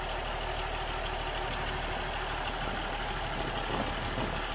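Autocar Constructor dump truck's diesel engine idling steadily through its newly fitted muffler and vertical exhaust stack.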